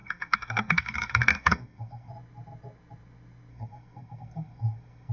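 Computer keyboard typing, a password being entered: a quick run of keystrokes for about two seconds, then fainter, scattered clicks.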